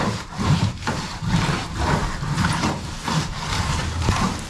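Long butcher knife sawing back and forth under the sinew of a moose back strap, the blade rubbing and scraping on the metal work table in repeated strokes, about two a second.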